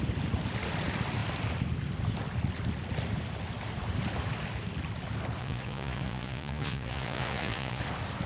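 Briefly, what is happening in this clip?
Small waves washing on a stony shore.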